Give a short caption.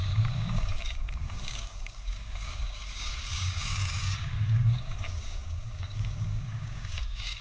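Snowboard sliding through deep fresh powder: a steady hiss of snow, with wind rumbling on the microphone.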